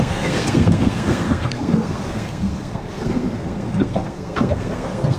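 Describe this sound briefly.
Wind rumbling on the microphone on an open boat on the water.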